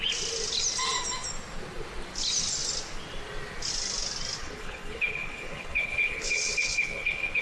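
Forest birdsong: several birds singing, with high chirping phrases repeating about every second and, in the second half, a run of quick, evenly spaced notes.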